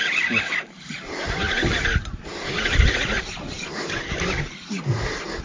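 Fishing reel drag buzzing as a hooked fish pulls line. It cuts off after about a second, then runs again more faintly for under a second. Low knocks and handling rumble follow.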